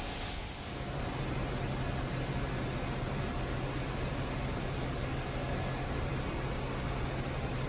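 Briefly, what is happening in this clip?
Pressure-washer lance spraying hot water against the side panels of a bus: a steady hissing roar of spray with the washer running.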